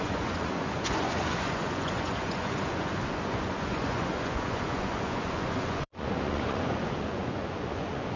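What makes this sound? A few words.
river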